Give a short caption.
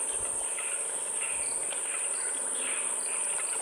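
Evening insect chorus: a steady high-pitched trill that never lets up, with many short faint chirps scattered through it.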